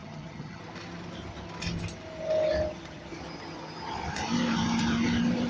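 Volvo B7RLE single-deck bus heard from inside the passenger saloon, its engine running steadily. Halfway through there is a short high tone. About four seconds in it gets clearly louder, with a steady drone over a rushing noise, as the bus accelerates.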